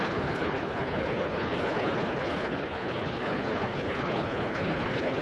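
Niagara Falls: the steady, dense rush of a huge volume of water pouring over the falls and crashing into the basin below, even and unbroken throughout.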